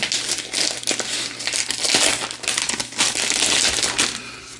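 Plastic Unicorn 3T spawn bags filled with hydrated millet crinkling as they are handled and turned over, in irregular crackles with the loudest about two seconds in.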